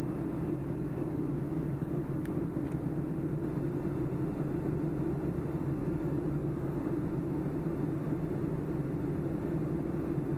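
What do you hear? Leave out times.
Steady low drone of a Boeing 757-200's Rolls-Royce RB211 turbofan engines and the airflow around the fuselage, heard from a window seat inside the cabin during the climb after takeoff. The noise holds an even level and pitch throughout, with no clear high hiss.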